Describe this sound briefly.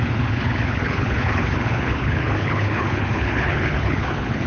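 Steady road traffic noise with the hum of passing vehicle engines.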